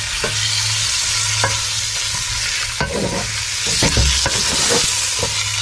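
Pork pieces and sausages frying in lard in a pot, a steady sizzle as the meat is seared brown, with a utensil knocking and scraping against the pot every second or so as it is stirred.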